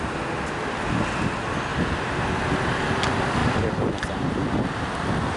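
Road traffic on a busy multi-lane road, heard from above, with wind rumbling on the microphone as the loudest part.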